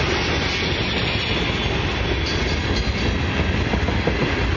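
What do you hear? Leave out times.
Cars of a mixed freight train rolling past at speed: a steady clatter of steel wheels on the rails, with the clickety-clack of wheels crossing rail joints.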